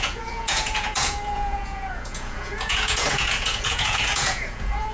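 Two sharp clicks, then about a second and a half of rapid clicking and clatter.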